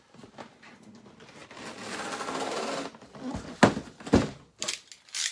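Large cardboard toy box being handled: cardboard scraping as the inner box slides against the outer box for about a second, then several sharp knocks and thumps, the loudest around four seconds in.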